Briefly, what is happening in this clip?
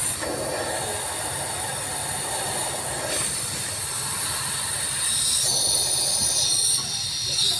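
Refrigerant (freon) gas hissing at a fitting on an LG refrigerator compressor's line while the system is charged to find a leak.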